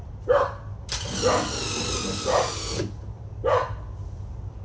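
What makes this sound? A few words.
power tool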